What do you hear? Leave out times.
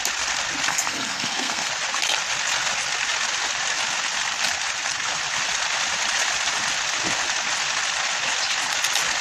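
Steady hiss with scattered sharp clicks and taps as the opened tablet's plastic back housing and internal parts are handled.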